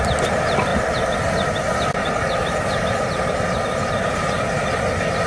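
Pot of water at a hard boil on a portable gas camp burner: a steady rushing roar with faint light popping from the bubbles.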